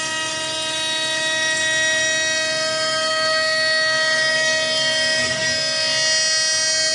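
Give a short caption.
CNC router spindle running with a steady whine.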